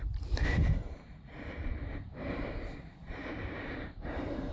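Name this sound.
breathing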